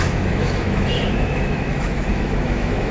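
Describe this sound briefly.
Steady low background rumble, like distant traffic.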